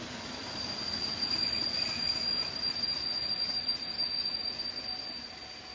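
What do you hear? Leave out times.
Class 37 diesel locomotive and its coaches running through the station. The noise builds as it passes, with a high steady squeal from the wheels or brakes.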